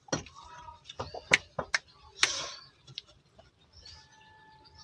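Sharp knocks and scrapes of stones and bricks being set down by hand in a brick nesting pen. A faint steady tone comes in near the end.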